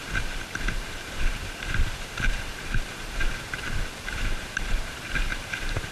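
Footsteps of a hiker walking with trekking poles on a dirt forest trail: an even pace of about two soft thuds a second, with light clicks in time with them.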